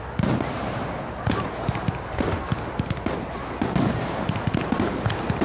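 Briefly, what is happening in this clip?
Fireworks going off.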